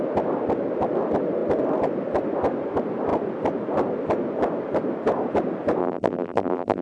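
Closing soundtrack: a steady fast ticking, about four ticks a second, over a dark throbbing drone. It cuts off suddenly a little past six and a half seconds in.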